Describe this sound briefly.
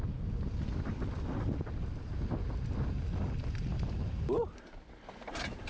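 Wind rumbling loudly on the bike-mounted camera's microphone as a mountain bike descends a dirt trail at speed.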